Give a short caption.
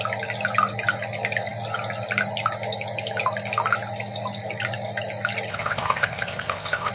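Aquarium water bubbling and trickling steadily, with many small irregular bubble blips over a constant low hum.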